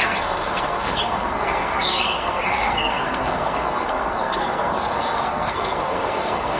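Small birds chirping on and off over a steady, quiet outdoor background noise.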